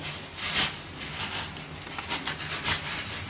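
A kitten gives one short meow that rises and falls, then faint irregular scratching and shuffling in clay cat litter.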